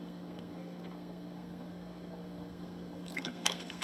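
A person drinking from a plastic water bottle, with soft swallowing and liquid sounds. A few sharp crinkles and clicks of the plastic bottle and its cap come near the end. A steady low hum runs underneath.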